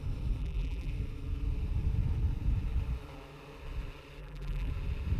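DJI Inspire 1 quadcopter's four motors and propellers running with a steady whine as it lifts off and climbs into a hover, over a low rumble that eases for about a second midway.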